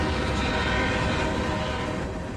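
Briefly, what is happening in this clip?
Empty coal train's open hopper cars rolling past at close range: a steady, loud rumble with the clickety-clack of wheels over rail joints.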